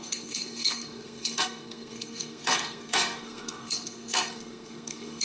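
Metal C-clamp being screwed open by its T-handle: irregular sharp metallic clicks and clinks as the handle bar knocks in its hole while the screw turns, the loudest a little before two and a half seconds in.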